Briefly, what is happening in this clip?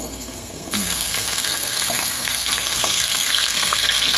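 Raw cubes of stewing beef searing in hot oil in a wok, stirred with a wooden spatula.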